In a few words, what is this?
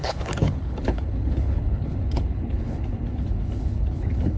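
pickup truck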